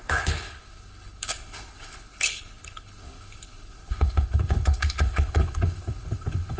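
An egg cracked with a sharp knock and a few light taps, then, from about four seconds in, a nylon balloon whisk beating eggs into flour in a glass bowl with rapid knocking strokes.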